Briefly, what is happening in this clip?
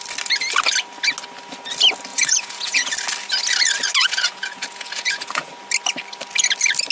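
Wrapping paper and thin plastic wrap crinkling and rustling in quick, irregular bursts as a small gift is unwrapped by hand.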